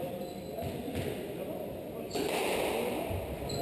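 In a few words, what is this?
squash ball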